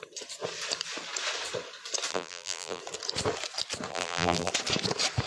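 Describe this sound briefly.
Close-miked crunching and chewing of matcha-powdered ice, with quick crisp clicks.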